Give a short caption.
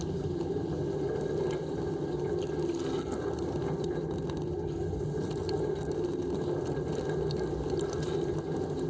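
Water spraying and splashing inside a running Bosch dishwasher, heard from a camera inside the tub, as the wash pump drives the spray arms and water hits the racks and the camera.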